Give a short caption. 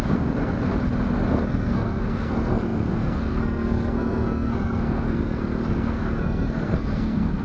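ATV engine running steadily under way.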